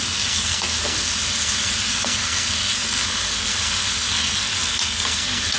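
Vegetables and chicken sizzling in a hot frying pan while being stir-fried with a wooden spoon: a steady hiss, with a few short knocks of the spoon against the pan, the loudest about four and a half seconds in.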